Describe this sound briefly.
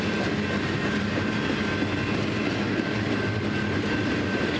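Double-stack intermodal well cars rolling past at a grade crossing: a steady, loud rumble of steel wheels on rail with a rhythmic clickety-clack over the rail joints.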